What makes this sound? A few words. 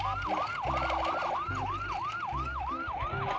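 siren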